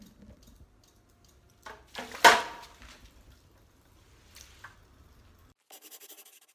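Water splashing in a glass bowl as a cat paws at it and slops water over the rim, with one loud splash about two and a half seconds in.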